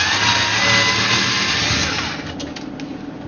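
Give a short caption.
Black+Decker cordless screwdriver backing out the two screws that hold a dishwasher circulation pump's retaining clip.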